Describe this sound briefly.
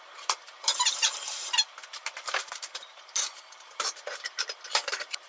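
Cookware being handled on a kitchen counter and gas hob: a scrape and scattered knocks and clicks as a frying pan is set down and a saucepan is lifted off.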